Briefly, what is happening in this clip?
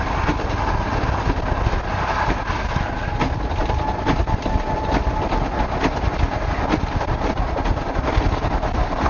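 Steady rumble of boots sliding over a snow-covered road as a person is towed behind a moving electric golf cart, mixed with wind buffeting the microphone.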